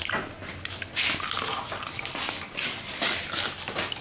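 Someone biting and chewing crispy fried chicken feet, giving irregular crunches, the loudest about a second in and again about three seconds in.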